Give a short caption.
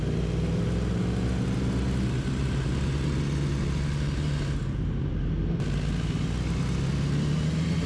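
Motorcycle engine heard from the rider's seat, its pitch climbing and dropping back again and again as it accelerates and eases off, over steady wind and road noise.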